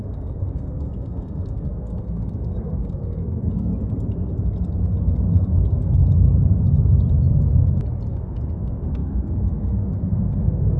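Wind buffeting the microphone: a low rumble that swells to its loudest about five and a half to seven and a half seconds in, then eases.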